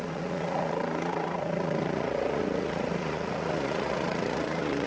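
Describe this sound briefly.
Helicopter in flight, heard from inside the cabin: a steady, loud drone of engine and rotor with several fixed humming tones.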